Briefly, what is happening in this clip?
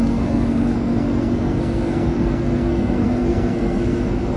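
A car being driven, heard from inside the cabin: a steady engine and road rumble with a low hum.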